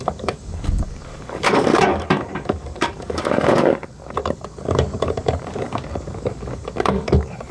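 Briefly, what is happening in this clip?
Metal hand tools clicking and scraping against the fittings inside a Suburban RV water heater's access compartment while working at a hard-to-reach screw. The clicks come irregularly.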